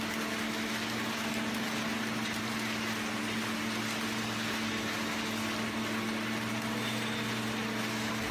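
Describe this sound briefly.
Automatic horizontal hydraulic baler running, a steady mechanical clatter and hiss.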